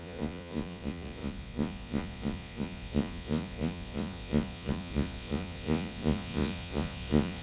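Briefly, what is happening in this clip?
Steam locomotive working a freight train past.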